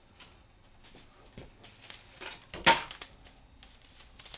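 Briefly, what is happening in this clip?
Plastic display bezel of an MSI U135 netbook being pried loose by fingernails: scattered clicks and scratches of plastic.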